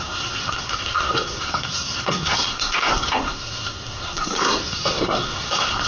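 Scattered light knocks, clicks and rustles of people handling cookware around a large wok, the loudest knocks about three seconds in; near the end, cooking oil starts pouring from a metal pot into the wok.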